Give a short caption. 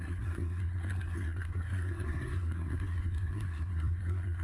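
Steady, loud low rumble of a bicycle in motion, picked up by a camera mounted on the seat post: wind and road vibration running on without a break.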